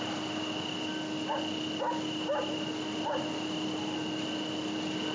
SBG, Roc Llarg - noche
Ambiente nocturno en el mirador de Roc Llarg, a unos 900m de altitud, con una de las vistas mas amplias de la plana de Vic.
Gurb, Spain